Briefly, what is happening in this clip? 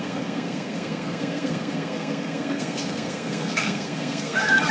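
A rooster crowing.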